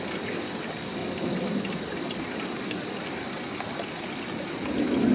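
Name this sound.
thunder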